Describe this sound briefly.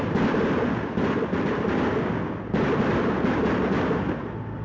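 Fireworks and firecrackers going off in a dense, continuous crackling barrage.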